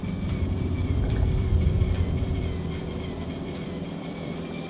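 Cordless drill running steadily while boring into a metal tube, with a whining tone that wavers slightly and a low motor hum.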